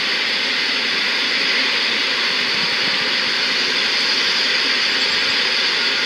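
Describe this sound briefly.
Steady hiss and rolling noise heard from inside a moving vehicle.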